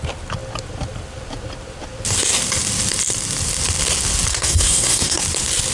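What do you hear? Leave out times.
Slices of Sendai wagyu beef sizzling and popping on a wire grill net.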